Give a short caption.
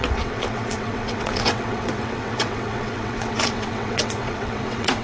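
Acrylic paint tubes being handled in their box tray: a string of light clicks and taps.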